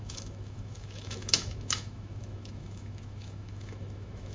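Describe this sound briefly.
Hands squeezing and crumbling soaked, mushy bar soap: irregular short, wet crackling and tearing sounds.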